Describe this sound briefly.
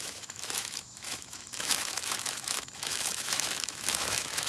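Plastic toolbox being unpacked.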